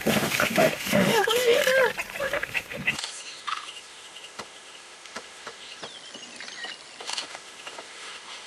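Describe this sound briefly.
Warthog piglet squealing in distress while a leopard carries it off, with loud jostling noise and knocks.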